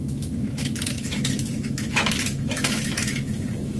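Light, scattered clicks and rustles of clear plastic balloon-stand sticks and connectors being handled during assembly, over a faint low room hum.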